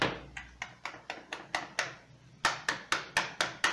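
A fast run of sharp knocks, about six a second with a short pause a little past halfway, as the metal housing of an electric hair clipper is rapped to knock out hair packed inside it.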